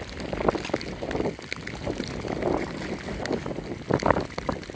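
Wind buffeting the microphone over sloshing shallow water, with irregular splashes as a hooked fish thrashes at the surface while it is reeled in.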